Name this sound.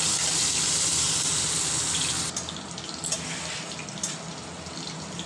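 frying onions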